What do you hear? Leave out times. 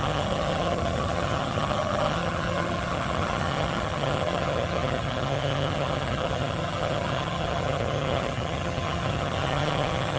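Kubota L5018 SP tractor's diesel engine running under load as it pulls a rotary tiller through wet paddy mud, its pitch rising and falling as the load changes.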